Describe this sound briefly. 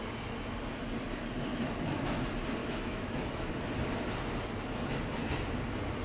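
New York City Subway E train heard from inside the car: the steady rumble of steel wheels on the rails through the tunnel, with scattered clicks of wheels over rail joints.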